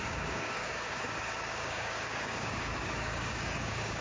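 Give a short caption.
A vehicle driving slowly along a gravel quarry road, heard from inside: steady engine and road noise.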